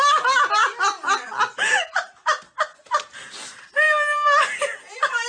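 A person laughing and giggling in quick, breathy bursts, with one longer drawn-out vocal note about three and a half seconds in.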